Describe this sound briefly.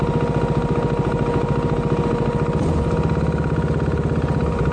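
A vehicle engine running steadily while on the move.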